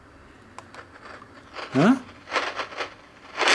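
Ghost box (spirit box) radio sweeping the FM band, putting out short bursts of static through its noise filter as its volume is slowly raised during calibration. There are two bursts in the second half, the louder one near the end.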